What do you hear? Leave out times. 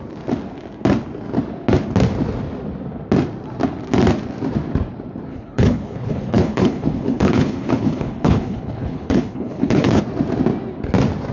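Fireworks exploding.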